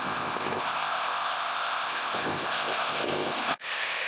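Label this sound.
tractor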